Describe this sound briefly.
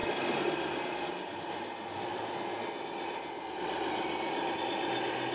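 Busy exhibition-hall noise: radio-controlled model trucks driving on an indoor layout, with a steady mechanical hum and crowd hubbub, changing abruptly a couple of times.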